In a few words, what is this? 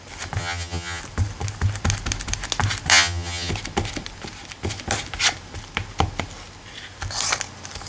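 glue brush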